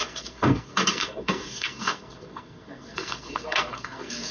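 Irregular light clicks and knocks from things being handled on a desk, about ten in a few seconds. One knock about two-thirds of a second in has a dull low thud.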